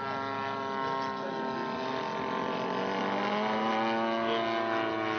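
Mamba 120 RC biplane's GP-123 engine and propeller running in flight, the pitch drifting up and down with throttle as it manoeuvres, growing louder through the middle of the stretch.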